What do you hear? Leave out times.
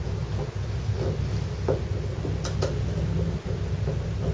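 Precision Phillips screwdriver turning small screws into a Samsung Galaxy S1 i9000's housing: faint, irregular ticks and clicks of the bit and handle, over a steady low hum.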